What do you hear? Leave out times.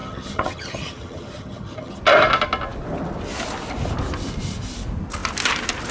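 A clear plastic film being peeled off a printed sign sheet while gloved hands smooth and press the sheet flat onto the board: irregular crinkling, rustling and rubbing.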